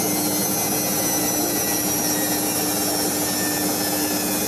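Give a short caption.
Samsung Eco Bubble WF70F5E2W2X washing machine drum slowing down from its 1200 rpm final spin: a whine falling slowly in pitch over a steady hum, growing quieter.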